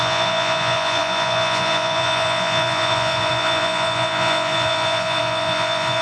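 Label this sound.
commentator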